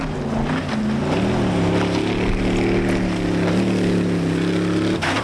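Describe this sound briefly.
Stunt speedboat's engine running at high speed across the river.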